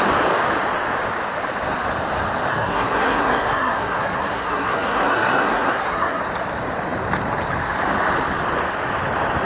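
Loud steady rushing of wind on the microphone mixed with small waves breaking on the beach.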